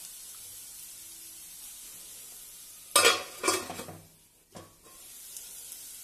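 Okra, onion and spices sizzling gently in a kadhai over a low flame. A little past halfway a stainless steel lid clatters against the pan several times, then after a short gap there is one more knock before the sizzling goes on.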